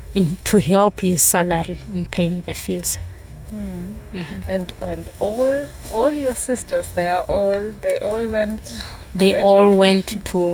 Binga Craft Centre, Zimbabwe - Linda Mudimba – education for rural women like me…
We are sitting with Linda in front of the Binga Craft Centre. I caught up with her here after Linda had a long day of working on deadlines in Basilwizi’s office. We are facing the busiest spot in the district; the market, shops, bars and taxi rank paint a vivid ambient backing track… Linda tells about the challenges that education poses to people from the rural areas and to women in particular; as well as the added challenge young BaTonga are facing as members of a minority tribe in Zimbabwe…
8 November, ~17:00